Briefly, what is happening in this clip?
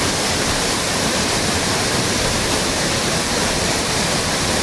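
Steady rushing of a steep whitewater rapid pouring through a rock gorge.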